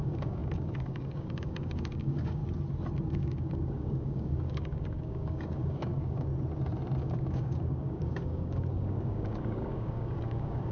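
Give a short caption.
Road and engine noise of a car heard from inside the cabin while driving: a steady low rumble, with faint rising and falling tones above it.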